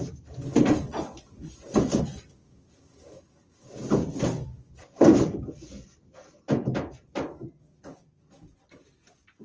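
Electrical cable being pulled through the overhead floor joists, scraping and rubbing against the wood in a series of irregular drags about half a second long. A few light clicks and knocks follow near the end.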